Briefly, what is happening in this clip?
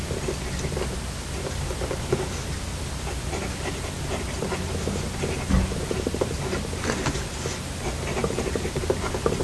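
Lamy 2000 fountain pen's gold nib moving over paper as block letters are written: faint, short strokes one after another, with the slight feedback this nib gives.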